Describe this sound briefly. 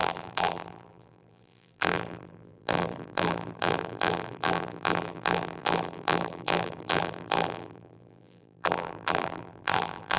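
Hammer blows on the metal shock mount bracket of a 1970 Plymouth Barracuda's front frame, each ringing briefly. They come in quick runs of four or five.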